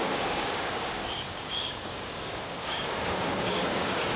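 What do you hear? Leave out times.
Sea waves washing on a beach.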